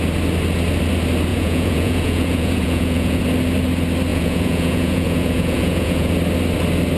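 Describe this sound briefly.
Single-engine light aircraft's piston engine and propeller droning steadily in flight, heard from inside the cockpit: a loud, even low hum with a few steady pitched tones above it.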